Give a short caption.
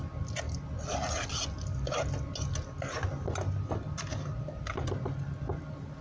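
A spoon scraping and clinking against a cooking pot and a glass bowl while tuna pasta is scooped between them.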